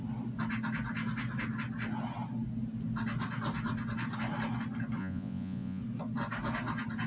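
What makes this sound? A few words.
scratch-off ticket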